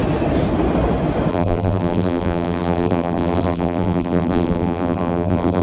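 TTC subway train pulling out of the station and running off into the tunnel: a steady rumble of wheels and motors on the rails.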